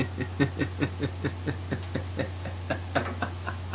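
A man laughing in a long, even run of short, quick 'ha' pulses, about five a second, over a steady low hum.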